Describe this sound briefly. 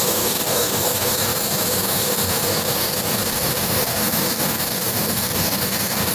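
Tractor-driven maize sheller running steadily while shelling corn cobs, a continuous machine noise with a steady hum and a high hiss as kernels pour out of the chute.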